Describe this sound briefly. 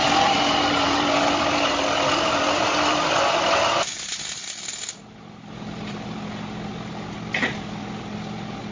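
Steel parts clinking and tapping in quick succession as a forged spring latch is worked in a vise.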